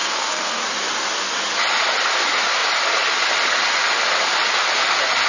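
Steady, high-pitched chorus of insects, an even shrill drone over a hiss, growing brighter and louder about one and a half seconds in.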